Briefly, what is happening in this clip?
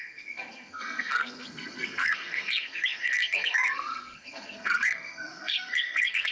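Several caged songbirds singing and calling together: a dense run of overlapping chirps and whistles with no break.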